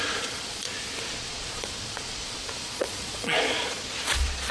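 Clamshell post hole digger working a hole in the ground: a handful of sharp clicks from the steel blades, scrapes, and a dull thud near the end as the digger is driven in and pulled out.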